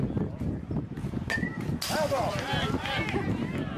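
A metal baseball bat striking a pitched ball: a single sharp crack about one and a half seconds in, with a brief ringing ping after it. Voices of players and spectators shout just after the hit.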